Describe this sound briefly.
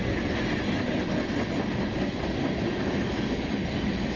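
A long freight train passing close by at speed: the steady rumble of its cars on the rails with a clickety-clack of wheels over rail joints.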